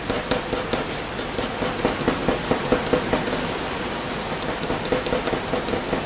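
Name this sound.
pencil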